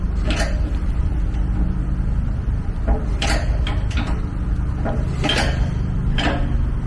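Shop press forcing a differential carrier bearing off with a bearing separator: about half a dozen scattered sharp clicks and ticks as the press is worked, over a steady low hum.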